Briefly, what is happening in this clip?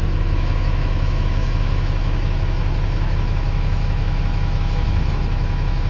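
Diesel engine of an Alexander Dennis Enviro 400 double-decker bus running.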